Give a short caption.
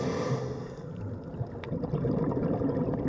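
Scuba diver breathing through a regulator underwater.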